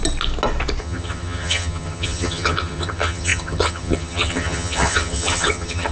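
Close-miked chewing of a mouthful of boiled dumplings, with moist mouth clicks and smacks throughout and a few sharper clicks in the first second.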